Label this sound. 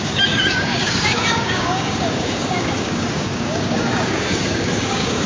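voices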